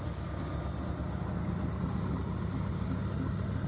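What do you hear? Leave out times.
Several Canadian Pacific diesel-electric locomotives passing close by, engines running and wheels rolling on the rails.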